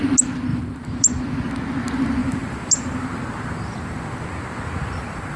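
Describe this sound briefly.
Northern cardinal giving sharp, high chip calls, six single chips at uneven intervals.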